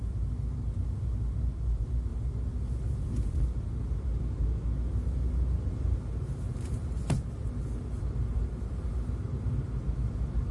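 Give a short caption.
Car driving along a highway: a steady low rumble of road and engine noise that slowly grows louder.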